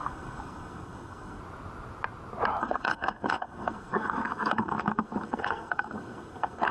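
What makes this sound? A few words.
rifle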